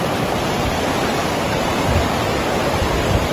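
Fast-flowing floodwater rushing steadily around people wading through it.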